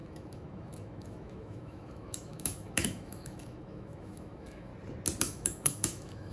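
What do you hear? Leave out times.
Sharp metallic clicks and snaps, some single and some in quick clusters, as pliers pry and tear spot-welded nickel strip off the tops of 18650 lithium-ion cells.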